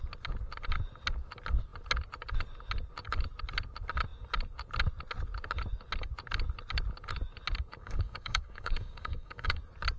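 Footsteps walking on a stony mountain trail, about two to three steps a second, each with sharp crunching clicks of grit and stones and a low thump.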